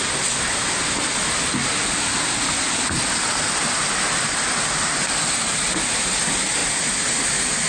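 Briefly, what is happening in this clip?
Steady rushing hiss of a waterfall, growing slightly louder, with scattered light clicks and knocks of footsteps on rocks and dry leaf litter.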